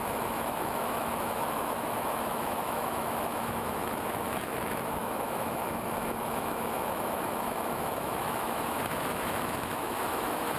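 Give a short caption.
Steady wind rush and a low electric motor and propeller hum, picked up by a camera mounted on a SkyWalker 1900 FPV model plane in flight.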